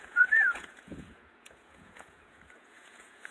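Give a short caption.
Domestic pigeons flapping their wings as they fly onto an outstretched hand, with pigeon cooing and a few short, high chirps.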